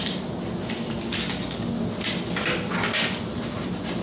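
Sheets of paper rustling and crinkling as they are handled and rolled into cylinders, in four or five short, sharp bursts.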